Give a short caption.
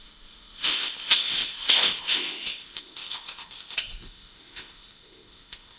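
Steel hand tools clinking and clattering against the steel threaded-rod foot and the milling machine's cast base as the foot is fitted and worked into place.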